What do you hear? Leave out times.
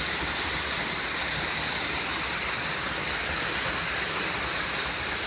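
Small waterfall of a hot sulphur spring pouring over rocks, a steady rushing of water.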